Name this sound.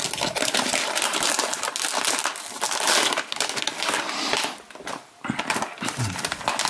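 cellophane wrap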